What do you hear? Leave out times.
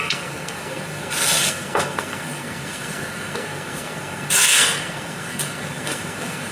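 Handling sounds of a board being held up and fitted under a roof eave: a few sharp knocks and two short scraping rushes.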